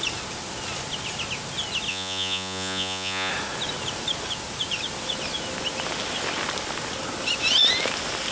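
Small bird chirping: a long run of short, quick, high notes, with a louder burst of calls about seven and a half seconds in.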